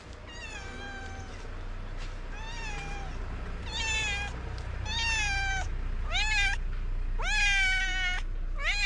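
Stray tabby cat meowing repeatedly, about seven meows, each rising then falling in pitch, growing louder as they go.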